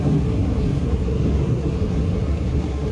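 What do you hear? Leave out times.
Cabin noise of an Alstom Movia R151 metro train running on the track: a steady low rumble.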